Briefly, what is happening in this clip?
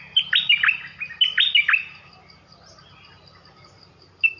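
Caged bulbuls (นกดอกแตง) calling.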